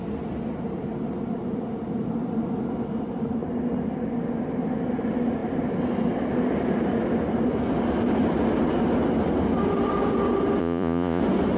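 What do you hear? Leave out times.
Subway train running through an underground station.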